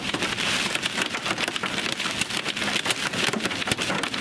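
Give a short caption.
Heavy rain pelting the roof and windshield of a car, heard from inside the cabin: a dense, continuous, loud patter of drops.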